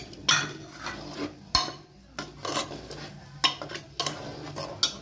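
Steel ladle stirring a thin curry with whole eggplants in a pressure cooker, clinking and scraping against the pot about eight times at irregular intervals.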